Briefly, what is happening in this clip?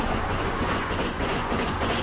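The Coffee Pot steam railcar (Steam Motor Coach No. 1) working uphill, its exhaust beating in a rapid, even rhythm over the sound of the wheels on the rails.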